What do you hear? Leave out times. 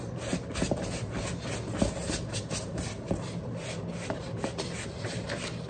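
Dry brushing acrylic paint onto an EVA foam top hat: a steady run of light, scratchy brush taps and strokes.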